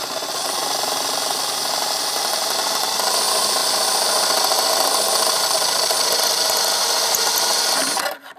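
Cordless drill turning a step drill bit through a sheet-metal box to cut a 3/8-inch hole. It runs steadily under load for about eight and a half seconds, then stops suddenly, leaving a few faint clicks.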